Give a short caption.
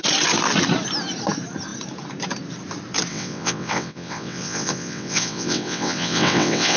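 Handling noise from fitting an adhesive-backed carbon-fibre leather anti-kick pad onto a car door panel: rustling, light taps and clicks.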